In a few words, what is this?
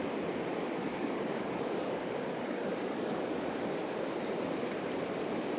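river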